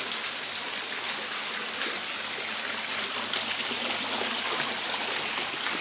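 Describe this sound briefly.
Water spilling from a small concrete fountain basin into a pool below.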